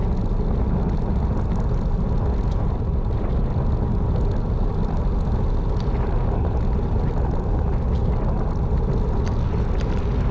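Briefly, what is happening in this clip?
Wind rushing over an action camera's microphone on a road bike during a fast downhill descent: a steady, loud rumble that never lets up, with light ticks here and there.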